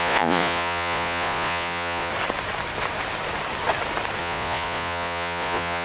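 A steady hiss with one sharp, loud crack about half a second in and a few faint ticks later.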